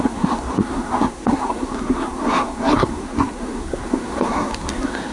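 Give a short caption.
Footsteps crunching through dry dead grass.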